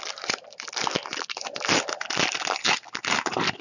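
A foil football trading-card pack wrapper being torn open and crinkled by hand, a dense run of sharp crackles.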